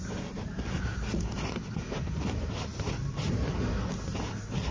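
Screwdriver turning a small screw in a plastic heater housing: faint scraping and creaking, with two sharp clicks about one and a half and two seconds in.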